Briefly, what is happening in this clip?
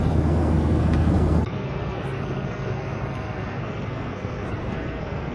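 Steady airliner noise: an even drone and hiss of the engines and cabin air, with a low hum underneath.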